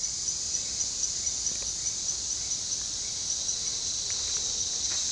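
Tropical rainforest insect chorus: a steady high-pitched buzz with a faint chirp repeating about four times a second.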